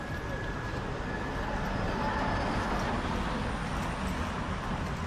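A Lexus SUV driving past on a town street, its tyre and engine noise swelling to a peak a couple of seconds in and then easing off.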